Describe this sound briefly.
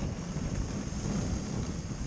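Wind buffeting the microphone of a camera on a moving dog sled, a steady low rumble mixed with the sled gliding over snow.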